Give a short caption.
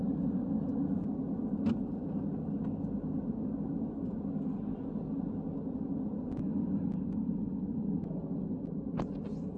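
Steady low rumble of a car's engine and tyres on a wet road, heard from inside the cabin, with stretches of hiss and scattered light clicks, two of them sharper.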